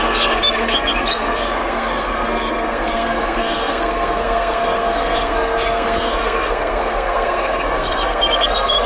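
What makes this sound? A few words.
diesel locomotive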